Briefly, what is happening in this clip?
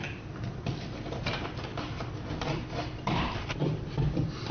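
Plastic old-work electrical box being fitted into a drywall hole.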